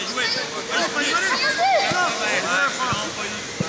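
Voices of young players and spectators shouting and calling across an outdoor football pitch, several short high-pitched calls scattered throughout, with a faint knock near the end.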